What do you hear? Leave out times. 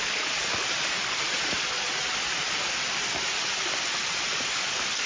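Small waterfall: shallow water running and splashing down rock slabs in a steady rushing hiss, with a few faint clicks.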